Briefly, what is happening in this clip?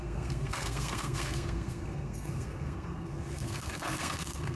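Soft sand-cement balls set down by hand into a plastic bucket: a few separate gritty knocks and scrapes.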